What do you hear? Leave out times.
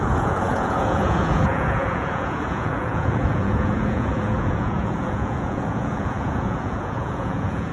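Road traffic: cars driving past on a multi-lane street, a steady tyre-and-engine rush.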